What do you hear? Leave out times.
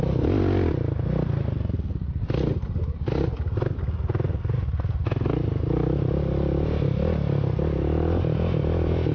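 Honda sport quad's engine under throttle during a wheelie. It opens with a run of clattering knocks and thumps.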